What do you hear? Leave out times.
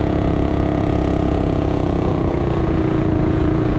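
Mini bike engine running continuously under riding load, its pitch rising and falling as the throttle is opened and eased.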